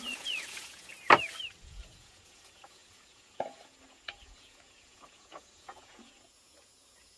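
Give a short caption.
Poultry calling.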